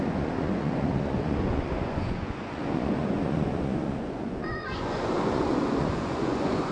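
Surf breaking on the beach, swelling and easing about three times, with wind buffeting the microphone.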